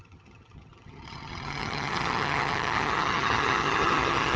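Tractor's diesel engine running as it pulls a loaded trolley, faint at first, then rising over about a second to a steady loud running.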